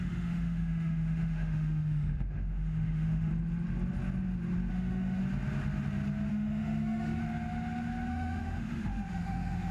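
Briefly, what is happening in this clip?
Race car engine at racing speed, heard from the open cockpit.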